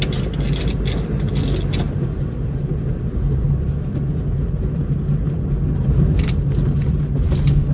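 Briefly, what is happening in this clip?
Steady low rumble of a car driving along the road, engine and tyre noise.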